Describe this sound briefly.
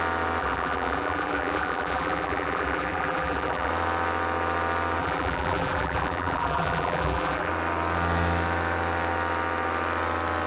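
Paramotor engine and propeller running steadily at flight power.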